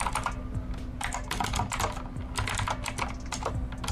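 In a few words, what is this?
computer keyboard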